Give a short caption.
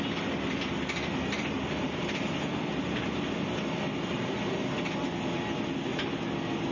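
Cabin noise of a city bus under way, heard from inside: a steady engine and road drone with a low tone that drifts slightly in pitch, and a few brief clicks and rattles from the fittings.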